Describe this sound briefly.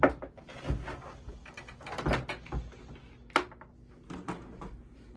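Irregular knocks, thumps and rustling from a phone being handled and things being bumped while moving about a small room.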